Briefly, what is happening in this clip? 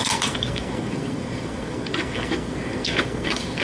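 Two people biting into and chewing crisp chips.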